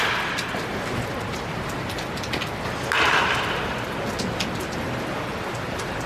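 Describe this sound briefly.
Baseball bat striking pitched balls in indoor batting practice.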